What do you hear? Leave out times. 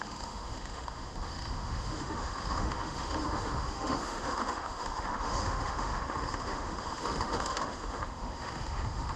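Mountain bike riding fast down a dry, rocky dirt singletrack: tyres on loose dirt and stones, and the bike rattling over bumps in a steady stream of small clicks. A constant low rumble of wind on the microphone runs beneath it.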